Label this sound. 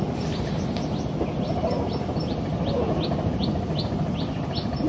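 bird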